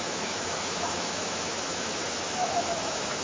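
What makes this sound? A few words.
ambient noise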